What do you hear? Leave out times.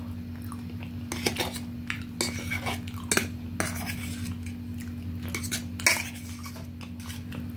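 Metal fork and spoon clicking and clinking against a stainless steel plate, in scattered single knocks, as food is cut and scooped from it.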